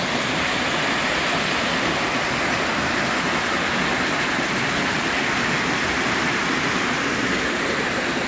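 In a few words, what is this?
waterfall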